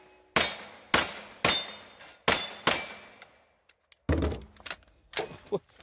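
Six shots from a semi-automatic carbine, about half a second to a second apart, each with a ringing tail as the steel targets are hit. After about a second's pause come a dull thump and several light knocks and clicks as the gun is handled and set down on a plastic drum.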